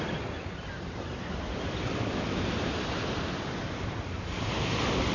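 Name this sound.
ocean surf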